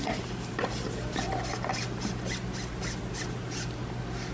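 Clear acrylic reservoir tube of a Bitspower D5 upgrade kit being screwed by hand into the pump top: a few light clicks, then a run of soft rubbing strokes as the threads turn, fading out past the middle, over a steady low hum.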